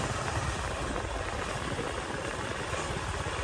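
Motorbike ridden slowly, giving a steady low rumble of engine and road noise heard from the rider's seat.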